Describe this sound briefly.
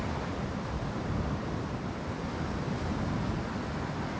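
Sea waves washing onto a beach.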